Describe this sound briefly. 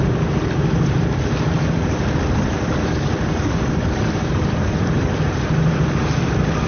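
Boat engine running at a steady pitch under the sound of water, with wind noise on the microphone.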